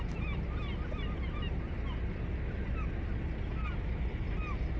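A flock of birds calling: many short, overlapping calls that bend up or down in pitch, scattered throughout, over a steady low rumble of wind on the microphone.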